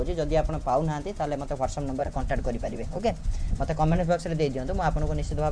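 A person's voice talking on without a break, explaining exam answers in Odia.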